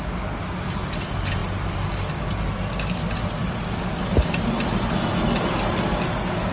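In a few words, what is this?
street noise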